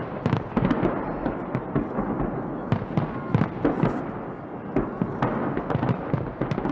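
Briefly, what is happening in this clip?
Fireworks salute: many aerial shells bursting in quick, irregular succession over a continuous crackle.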